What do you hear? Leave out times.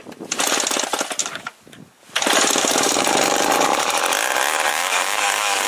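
Two-stroke engine of a Remington Super 754 chainsaw being pull-started. It fires in several short bursts.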